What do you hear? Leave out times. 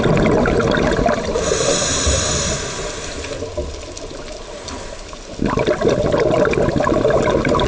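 Scuba regulator breathing underwater.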